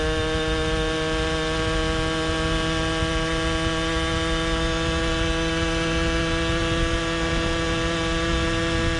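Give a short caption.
Kitted 70cc two-stroke Puch Maxi Luxe moped engine with a chambered expansion pipe, held at high revs while cruising: a steady drone whose pitch creeps up slightly, with wind rumble on the microphone.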